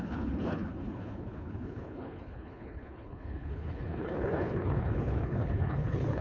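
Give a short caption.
Jet noise from an F-22 Raptor's two Pratt & Whitney F119 turbofans as it manoeuvres overhead.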